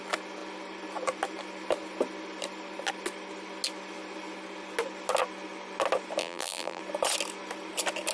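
Hard objects being set down and handled on a tabletop: a hacksaw, plastic jar lids, tape rolls and cardboard tubes. They give irregular clicks and knocks, the loudest ones clustered a little past halfway, over a steady low hum.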